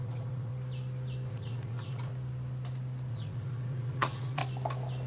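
Steady high-pitched cricket trill with a bird repeating short falling chirps over a low steady hum. A sharp tap comes about four seconds in, followed by a couple of lighter taps.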